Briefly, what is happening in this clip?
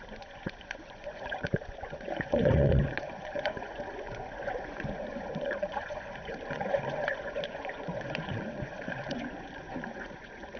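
Muffled underwater water noise heard through a submerged camera: a steady swirling, gurgling wash.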